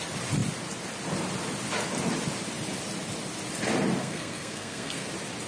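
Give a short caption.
Heavy cyclone rain and wind: a steady even hiss of rain.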